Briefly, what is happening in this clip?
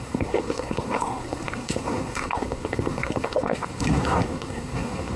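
Close-miked mouth sounds of someone eating a dense matcha and Basque cheesecake dessert: irregular bites, wet chewing and lip smacks, with occasional sharp clicks of a metal fork.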